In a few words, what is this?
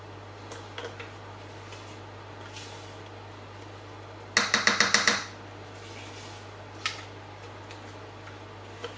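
mixing bowl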